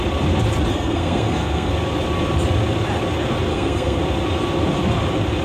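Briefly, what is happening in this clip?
Inside a JR West KiHa 120 diesel railcar: a steady diesel engine drone and rumble, with faint high tones now and then.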